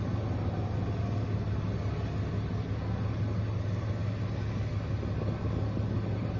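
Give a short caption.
Boat engine running steadily at sea, a constant low rumble with an even hum.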